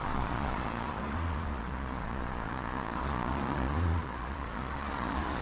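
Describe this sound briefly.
Street traffic passing on a road.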